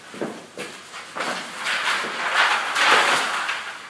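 Handling noises at an iron hand printing press as a print is being set up: a few light knocks, then about two and a half seconds of rustling, scraping noise, loudest about three seconds in.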